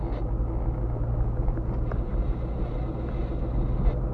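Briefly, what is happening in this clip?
Car driving, heard from inside the cabin: a steady low rumble of engine and tyre road noise, with a few short knocks.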